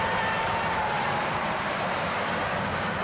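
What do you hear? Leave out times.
A fast-flowing, flooded river making a loud, steady rushing noise, with people's voices calling out over it several times.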